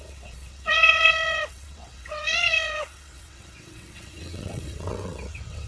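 Domestic cat meowing twice, two clear calls about a second long with a short gap between, the second bending up and down slightly in pitch. A soft rustling follows a little later.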